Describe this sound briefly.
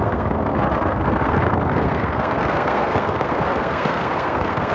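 Loud, steady wind rushing over a phone's microphone in a moving car, mixed with the car's road noise.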